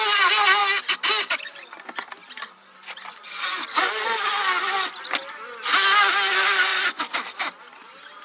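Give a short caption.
Corded electric drill boring holes into an HPL-faced plywood door panel for the concealed hinges.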